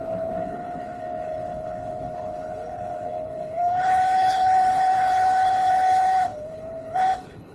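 Steam locomotive's whistle held in one long blast, stepping up in pitch and louder about three and a half seconds in, then cut off and followed by a short toot, over the steady running noise of the train.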